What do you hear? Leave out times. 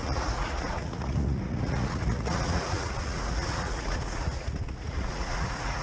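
Wind rushing over the microphone, mixed with the hiss of skis sliding on snow.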